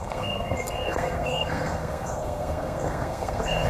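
Wild birds singing: two short runs of clear whistled notes, each run stepping down in pitch, with fainter high notes repeating alongside. A single sharp click about a second in.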